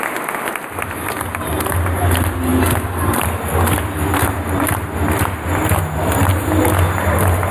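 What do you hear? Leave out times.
Audience clapping: many sharp hand claps.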